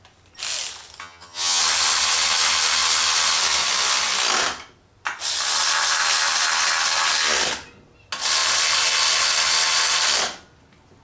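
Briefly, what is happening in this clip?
Light clicks and knocks of metal transmission parts being handled.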